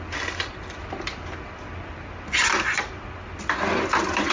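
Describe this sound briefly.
Plastic and metal parts of a medical computer cart's tilting work surface clicking and rattling as they are handled and moved, in several short bursts that grow louder.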